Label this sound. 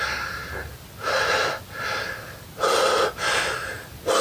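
breathing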